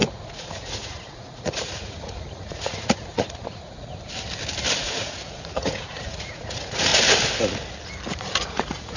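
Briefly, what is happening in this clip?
Long-handled hoe chopping and scraping dry, clumpy soil, with clods dropping onto plastic mulch film, in irregular knocks and scuffs, and footsteps on the dirt. The soil is being heaped along the film's edges to hold the sheet down.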